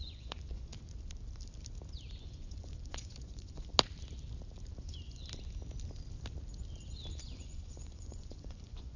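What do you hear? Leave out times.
Wood campfire crackling with a few sharp pops, over a low steady rumble.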